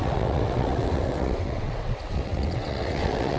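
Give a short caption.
Ocean surf breaking and washing up a sand and pebble beach, with wind buffeting the microphone in a steady rumble.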